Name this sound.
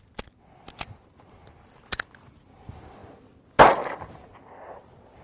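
pistol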